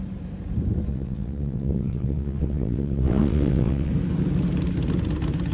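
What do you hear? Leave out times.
1956 Jaguar D-Type's twin-cam XK straight-six engine running as the car drives at low speed around cones.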